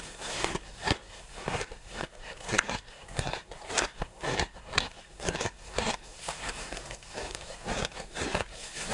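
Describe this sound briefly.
Shaved ice crunching as it is bitten and chewed close up, with handfuls of ice squeezed in a gloved hand.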